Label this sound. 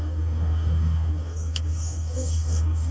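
hum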